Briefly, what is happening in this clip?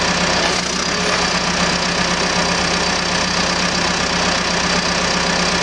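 Caterpillar D4K bulldozer's diesel engine running steadily during start-up, while the hydraulics are cycled to work the ripper and blade.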